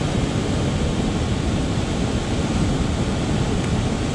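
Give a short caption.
Steady rush of fast river water from a spillway waterfall and rapids, an unbroken noise with no pauses.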